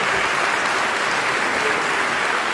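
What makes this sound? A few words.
audience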